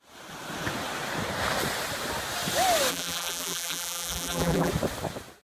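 Stormy sea waves crashing and splashing, with wind buffeting the microphone. The sound cuts in about half a second in and stops abruptly near the end, with the heaviest crashes in the last couple of seconds.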